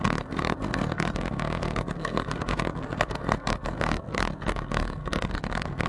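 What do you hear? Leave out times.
Wind and road noise on a bicycle-mounted camera while riding: a loud, steady rumble with constant fine rattling from the bike over the road surface.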